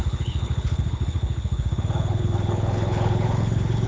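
Small motorbike engine running at low speed close by, a steady low pulse.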